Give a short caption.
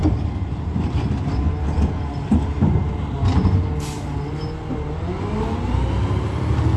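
Peterbilt 520 McNeilus ZR garbage truck running close by, its engine rumbling steadily.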